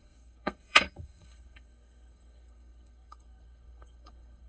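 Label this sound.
spoon stirring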